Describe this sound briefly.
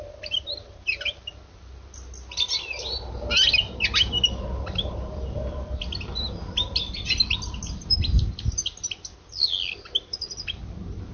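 European goldfinch singing in bursts of quick, high twittering and chirping notes, with a few louder notes standing out.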